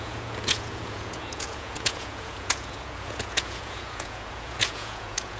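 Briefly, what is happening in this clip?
Flat-ground carbon-steel knife (TLIM C578) whittling a small stick.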